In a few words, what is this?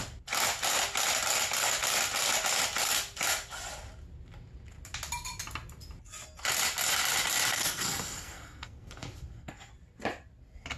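impact driver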